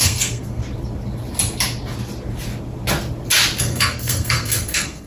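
A faint, steady low hum that cuts off about four and a half seconds in, with scattered light clicks and knocks.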